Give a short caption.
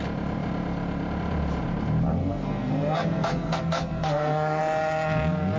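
Rally-prepared Honda Civic's engine idling, heard from inside the cabin.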